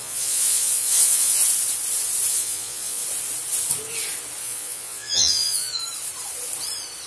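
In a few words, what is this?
plastic bag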